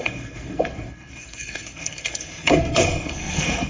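Two sharp knocks a third of a second apart, about three seconds in, after a few faint ticks.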